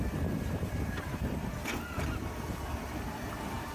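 Steady low rumble of a moving elevated amusement-park ride car on its track, with a short sharp sound about two seconds in.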